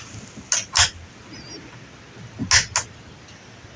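Sharp clicks in two pairs, about a quarter second apart within each pair, as the power button of a Topshak NPS3010W bench DC power supply is pressed and the unit switches on.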